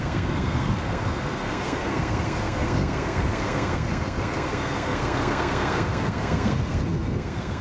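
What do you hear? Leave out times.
Fire engine's diesel engine running steadily, driving its pump to supply the hose lines.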